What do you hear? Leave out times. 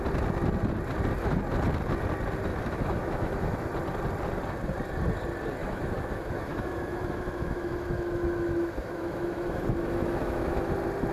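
Yamaha DragStar Classic's V-twin engine running steadily at road speed, mixed with wind rush on the microphone.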